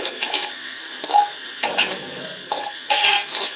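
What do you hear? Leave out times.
Metal dishes and pots clinking and knocking now and then.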